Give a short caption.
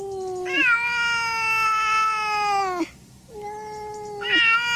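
Black cat meowing in four long, drawn-out calls, alternately softer and louder.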